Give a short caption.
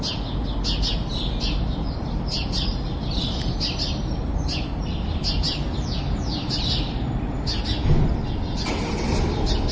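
Small birds chirping over and over, short sharp calls over a steady low rumble of outdoor town background.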